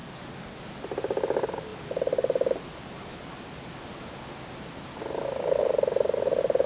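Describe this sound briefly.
Common frogs calling in a chorus during spawning, the calls of males on the breeding water.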